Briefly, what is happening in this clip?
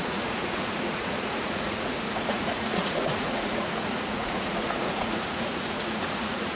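Steady rush of a mountain stream pouring over rocks into a pool.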